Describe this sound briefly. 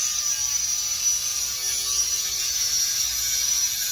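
Hand-held rotary tool cutting into a branching coral: the motor whine dips and wavers as the bit bites, over a harsh grinding hiss.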